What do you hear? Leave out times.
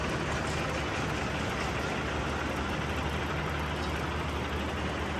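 Freightliner Cascadia 125 semi-truck's diesel engine idling steadily, a low even hum under a steady hiss.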